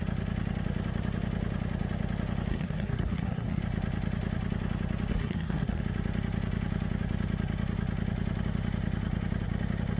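Side-by-side UTV engine idling steadily, a low, even running sound that holds at one pitch without revving.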